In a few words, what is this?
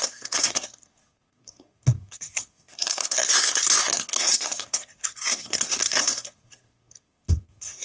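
foil wrapper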